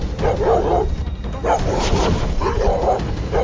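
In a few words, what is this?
dog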